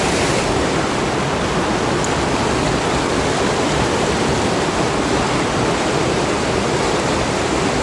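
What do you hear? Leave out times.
Steady rushing of a small river's rapids pouring over boulders into a pool.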